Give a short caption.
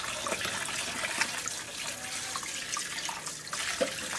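Tap water running into a bowl as pieces of katla fish are rubbed and rinsed by hand, with splashing and a few sharp knocks.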